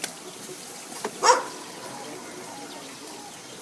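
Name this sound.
dog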